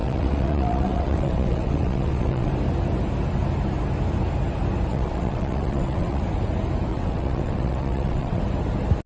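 Steady loud background rumble of vehicle traffic and machinery, a low drone with hiss, that cuts off abruptly near the end.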